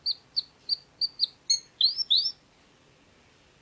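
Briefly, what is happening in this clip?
Yellow domestic canary chirping.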